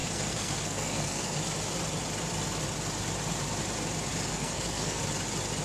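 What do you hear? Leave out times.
An old tractor engine and a pull-type one-row corn picker running steadily together while picking standing dry corn.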